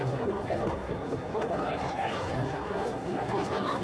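Indistinct shouting and chatter of players and onlookers at an amateur football match, several voices overlapping, with a single thump near the end.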